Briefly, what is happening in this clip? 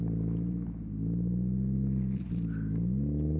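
A lowered Ford Focus ZX3's four-cylinder engine running at low revs while the car reverses slowly.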